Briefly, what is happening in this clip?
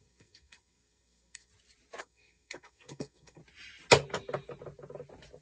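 Scattered sharp knocks and clicks of someone moving about and handling things in a small room.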